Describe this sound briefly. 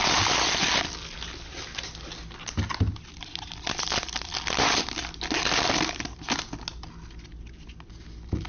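2020 Panini Absolute Football fat-pack wrappers crinkling and tearing open in gloved hands, with the cards inside rustling as they are flipped through. It comes in irregular rustles and small clicks.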